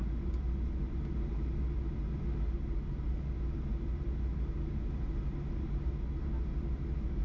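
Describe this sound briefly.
Cabin noise inside a Boeing 737-800 taxiing after landing: a steady low rumble from the CFM56 engines at low power and the airframe rolling, with a few faint steady tones above it.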